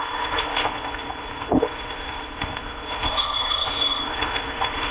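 Footsteps and light knocks in a small wood-floored room, with one sharper knock about two seconds in and a brief thin ringing tone in the middle.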